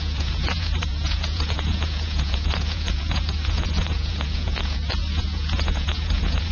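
Surface noise of a vinyl record playing through a quiet gap: scattered, irregular clicks and crackles over a steady low hum.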